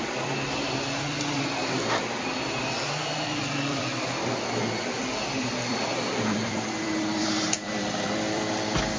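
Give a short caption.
Miele vacuum cleaner running continuously.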